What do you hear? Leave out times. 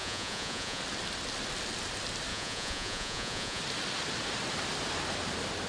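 Heavy rain falling steadily on a flooded street.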